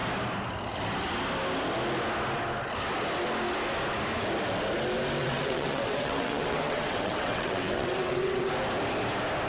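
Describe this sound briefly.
Grave Digger monster truck's engine, very loud, revving up and down as the truck drives across the arena dirt.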